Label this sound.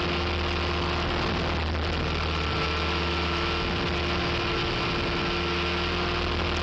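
RC helicopter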